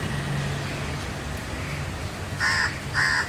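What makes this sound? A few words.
crow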